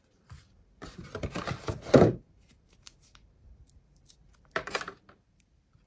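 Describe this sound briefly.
Hands handling the pink plastic parts of a Bandai Pokémon quick model kit Jigglypuff and its cardboard box.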